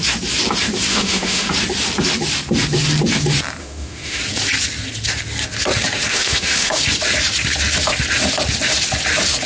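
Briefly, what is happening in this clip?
A flat-blade screwdriver scraping and turning rusty screws in the housing of an old electric straight grinder, with irregular rubbing, scraping and light metal clicks as the tool is handled.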